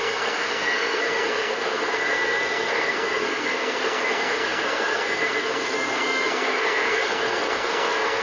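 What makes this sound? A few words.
hair dryer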